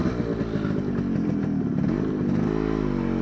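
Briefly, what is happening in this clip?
Yamaha RX100 two-stroke single running under load over rough, rocky ground, its pitch rising and falling with the throttle.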